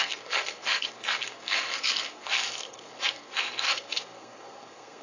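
120-grit abrasive cloth rubbed back and forth over the end of a copper pipe, about three quick scratchy strokes a second, stopping about four seconds in: the pipe end being cleaned and shined before soldering.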